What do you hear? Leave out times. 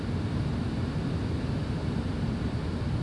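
Steady low rumble of a car being driven, heard from inside the cabin: road and engine noise with no change in pitch.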